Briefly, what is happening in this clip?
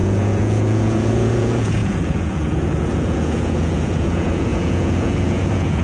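Car engine and road noise heard from inside the moving vehicle.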